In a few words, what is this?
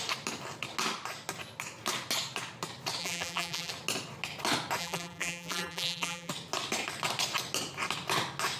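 tap shoes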